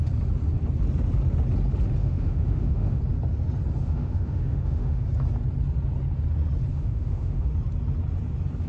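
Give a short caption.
Car driving along a gravel road, heard from inside the cabin: a steady low rumble of tyres on loose gravel along with the engine.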